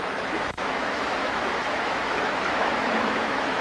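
Steady rush of water flowing in a shallow stream, with the sound cutting out for an instant less than a second in.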